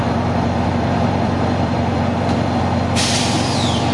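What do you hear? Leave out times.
A large diesel engine idling steadily with a low, even hum.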